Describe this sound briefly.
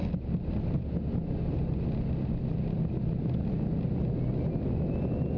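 Steady, loud low rumble in an airliner's cockpit as it rolls along the runway after landing: engine noise mixed with wheel and airframe rumble.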